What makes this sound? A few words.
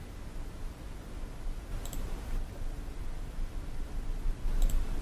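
computer mouse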